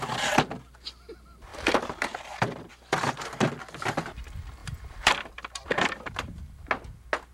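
Skateboard clattering on a plywood sheet and loose wooden planks: a string of irregular sharp knocks and clacks, with short scraping rolls between them.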